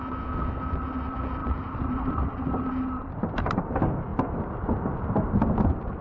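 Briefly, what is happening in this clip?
Riding noise from a fat-tire electric bike: wind buffeting the microphone and rolling noise.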